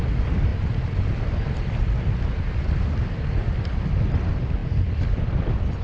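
Wind buffeting the microphone: a steady, low rush of noise.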